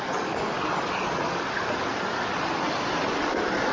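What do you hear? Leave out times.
Mountain creek rushing and splashing down a rocky bed, a steady hiss of water that grows slightly louder.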